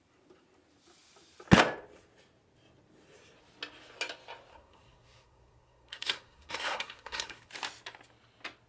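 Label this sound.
metal box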